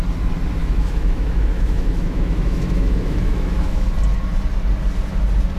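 Car driving, a steady low rumble of engine and road noise.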